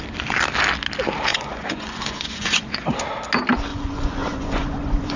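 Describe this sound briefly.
Sharp clicks and clinks of small scrap metal being handled and pulled off a neodymium fishing magnet.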